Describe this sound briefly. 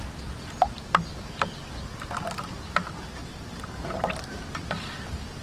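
Metal spoon stirring thin batter in a stainless steel bowl.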